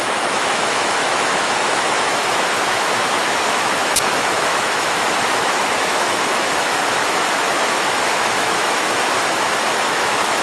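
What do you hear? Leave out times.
River rapids rushing steadily over rocks and boulders.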